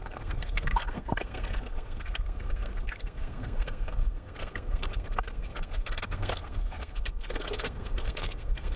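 Lug nuts being run onto the wheel studs by hand and with a socket and ratchet: irregular metallic clicks and clinks.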